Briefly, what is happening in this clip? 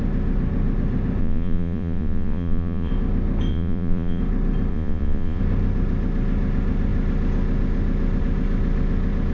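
JCB 3CX backhoe loader's diesel engine running steadily at an even speed.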